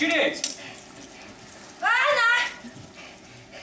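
A woman's voice: a short spoken phrase at the very start, then a loud, high-pitched, drawn-out vocal exclamation about two seconds in.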